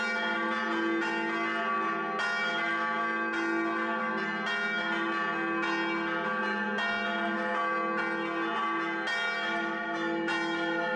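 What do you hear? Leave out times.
Festive peal of several church bells in a bell tower. Bells of different pitch are struck in quick succession, and their tones overlap in a continuous ringing.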